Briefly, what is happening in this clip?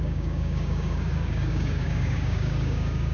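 Car engine idling: a steady low hum.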